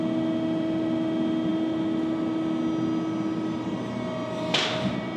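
A Finn-Power 320-ton hydraulic crimping machine running with a steady, multi-tone hum as its eight dies close and squeeze a hockey puck. One tone drops out about three and a half seconds in, and a short hiss-like burst comes about a second later.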